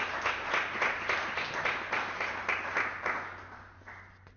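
Audience applauding, many hands clapping densely, dying away from about three seconds in and stopping about four seconds in.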